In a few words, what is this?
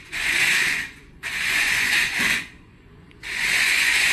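RC car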